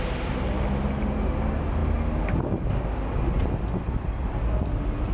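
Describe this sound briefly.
Hong Kong double-decker tram running along its street track, heard from the upper deck: a steady low rumble and hum of the car on the rails.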